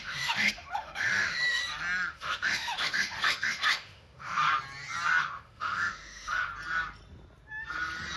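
Domestic geese honking, a rapid run of loud, harsh calls that comes in clusters and thins out over the second half.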